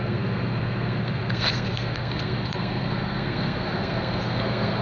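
Steady low rumble of a car's engine and tyres on the road, heard inside the moving car's cabin. A few light clicks come in the middle, the sharpest about two and a half seconds in.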